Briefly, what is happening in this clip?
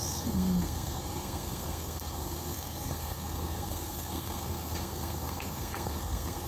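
Jalebi deep-frying in hot oil and ghee: a steady sizzle of bubbling oil, with a few short sharp clicks as tongs turn the spirals in the pan.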